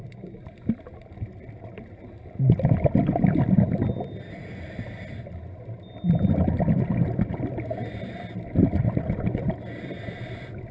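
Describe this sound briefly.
Scuba diver breathing through a regulator underwater.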